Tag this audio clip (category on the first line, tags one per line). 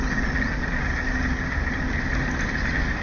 Soundscapes > Nature
artistic-intervention
field-recording
phenological-recording
sound-installation
weather-data